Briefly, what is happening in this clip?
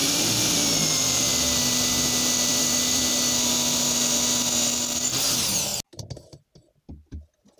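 Electric drill boring into a metal plate in two runs.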